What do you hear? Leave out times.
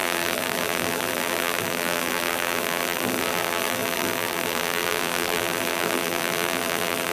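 Steady, even rushing noise with two faint steady tones in it, one low and one high.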